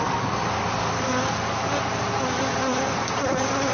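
Italian honey bees buzzing steadily around an opened top-bar hive, stirred up by the inspection. A brief knock comes about three and a half seconds in, likely from a wooden top bar.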